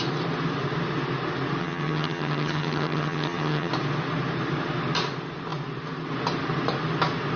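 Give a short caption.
Metal spatula scraping and knocking against a wok while stir-frying tomato and egg, heard as irregular clicks and scrapes over a steady hum.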